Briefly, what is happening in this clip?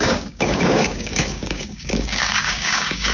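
Bare hands crushing and crumbling reformed chalk slabs and school chalk sticks: continuous dry crunching and crackling, with a few short pauses.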